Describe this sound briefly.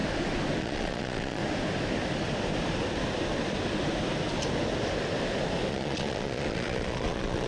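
Steady rushing of flowing stream water, with a few faint ticks scattered through it.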